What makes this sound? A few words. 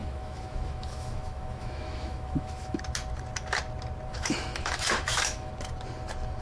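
rifle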